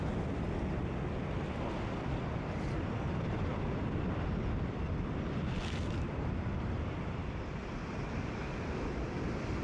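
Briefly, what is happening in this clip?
Sea surf washing and breaking against shoreline rocks, mixed with wind buffeting the microphone in a steady roar.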